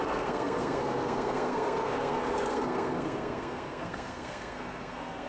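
Heavy-gauge U-channel roll forming machine running: a steady mechanical hum with a faint whine, getting quieter about halfway through.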